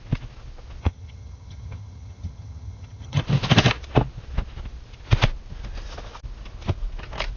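Scattered knocks and clicks from handling hung wooden wall cabinets. There is a cluster of louder knocks about halfway through and one sharp knock shortly after, with a few light clicks between them.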